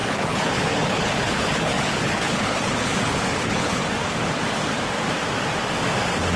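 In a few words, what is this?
ocean waves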